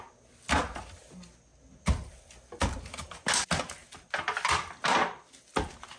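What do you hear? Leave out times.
Chef's knife chopping carrots on a wooden cutting board: a run of separate chops and knocks. Later come short rustling bursts and soft thumps as vegetables and raw beef ribs are laid into an aluminium foil roasting pan, with several abrupt cuts to silence.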